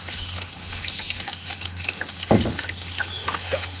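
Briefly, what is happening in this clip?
Canoe paddling: the paddle dips and swishes through calm river water, and drips and trickles run off the blade between strokes.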